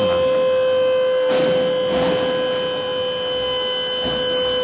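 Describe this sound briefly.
Hydraulic tailgate lift on a livestock truck, its pump giving a steady whine at one pitch as the loading ramp is raised.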